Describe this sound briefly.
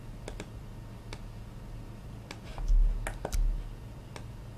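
Scattered clicks of a computer mouse and keyboard at a desk.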